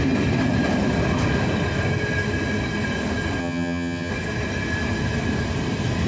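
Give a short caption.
Freight train of covered sliding-wall wagons rolling past, wheels clacking over the rail joints, with a thin, steady high squeal at times.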